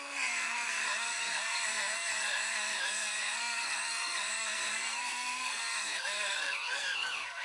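X-ACTO Mighty Mite electric pencil sharpener's motor grinding a pencil. Its hum drops in pitch and wavers under the load of the blades cutting, dips lower for a moment near the end, then rises back as the pencil is eased off.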